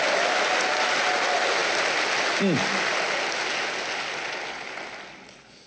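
Large congregation applauding in a big auditorium, the clapping dying away over about five seconds.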